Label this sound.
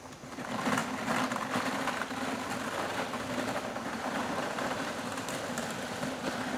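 go-kart engine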